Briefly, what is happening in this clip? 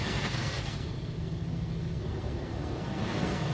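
Touchless car wash's high-pressure water jets spraying over the car, heard from inside the cabin.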